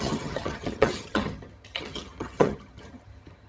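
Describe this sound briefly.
Irregular scuffing and rustling of a small paper box as a cat wriggles and squeezes itself into it.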